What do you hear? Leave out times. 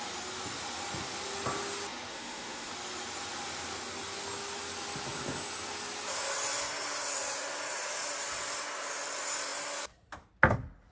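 A sequence of power tools cutting and fastening lumber.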